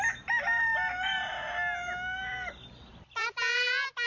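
A rooster crowing once, a long crow of about two and a half seconds. High children's voices follow from about three seconds in.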